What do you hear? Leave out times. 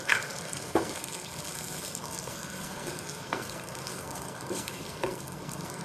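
A wooden spatula stirring a thick beetroot and coconut curry in a nonstick kadai, with scattered scrapes and knocks against the pan.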